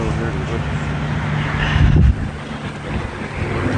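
Wind rumbling on a phone's microphone, with faint voices in the first second. A loud low buffet of wind or handling about two seconds in.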